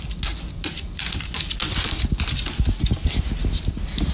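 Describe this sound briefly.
Irregular plastic clicks and knocks of a hollow plastic wobble treat toy, with a few sharper knocks, as a cocker spaniel noses it and it tips and rolls across a tile floor. The dog's claws tap on the tiles.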